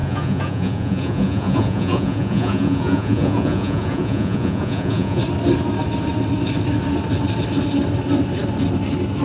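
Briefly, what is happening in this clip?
Museum tram running along the track.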